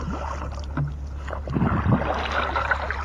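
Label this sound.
boat paddle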